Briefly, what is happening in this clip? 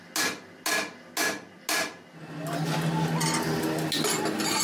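Hammer blows on steel.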